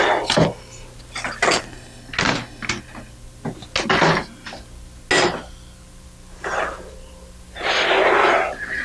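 Glass bowls and metal trays being set down and shifted on a table: a string of separate clinks and knocks, the sharpest about five seconds in.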